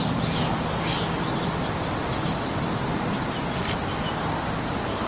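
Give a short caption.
Outdoor ambience: small birds chirping on and off, short high calls scattered throughout, over a steady background hiss.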